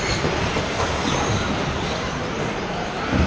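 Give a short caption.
Electric motors and drivetrains of several 1/10 off-road RC buggies whining, the pitch rising and falling as they accelerate and brake around the track, with scattered low thuds.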